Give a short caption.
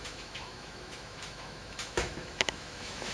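Italian greyhound puppy tussling with a plush toy mouse: scattered small clicks and taps.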